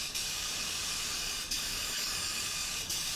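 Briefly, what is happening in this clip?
Tuba TR300 HVLP gravity-feed spray gun spraying base coat onto a car bumper cover, a steady hiss of atomising air.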